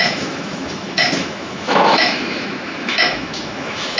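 Steady ticking, about one short tick every second. About two seconds in, a single brief, louder sound stands out over the ticks.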